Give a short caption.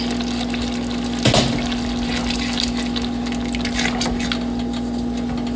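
Light clicks and taps from a yellow mustard squeeze bottle being opened and squeezed into a plastic measuring spoon.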